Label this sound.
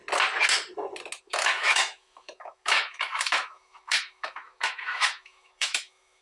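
magnetic balls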